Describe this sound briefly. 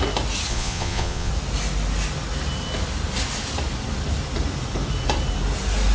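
Kitchen handling sounds over a steady low hum.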